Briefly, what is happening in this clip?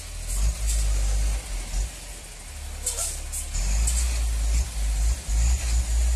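The FAW J6P dump truck's diesel engine rumbling unevenly as the heavy truck creeps through deep mud, with a few short high hisses.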